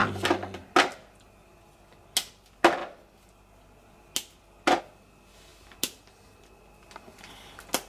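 A hard block of cooking chocolate being snapped into pieces by hand: about seven sharp cracks, spread irregularly over several seconds, the chocolate hard to break.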